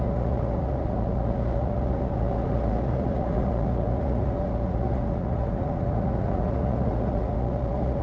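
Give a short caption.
Steady in-cabin road and engine noise from a car cruising at highway speed: a constant low drone with a few steady hums over it.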